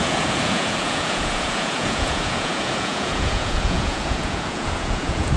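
Small ocean waves washing onto a flat beach, with wind buffeting the microphone in gusts that grow stronger in the second half.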